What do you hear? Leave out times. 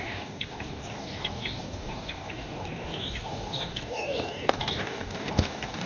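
A chorus of many small birds, with short high chirps and whistled calls overlapping one another, broken by a few sharp clicks.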